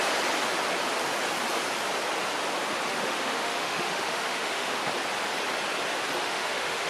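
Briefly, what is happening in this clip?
The Little Firehole River rushing over rocks.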